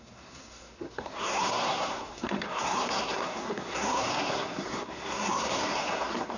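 Plastic toy bubble lawn mowers pushed across grass: their wheels and bubble mechanism give a continuous rattling, whirring clatter that starts about a second in and swells and fades about every second and a quarter.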